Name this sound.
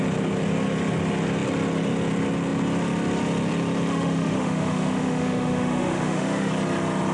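truck engine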